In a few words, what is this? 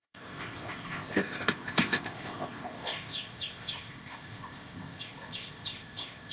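steamer pot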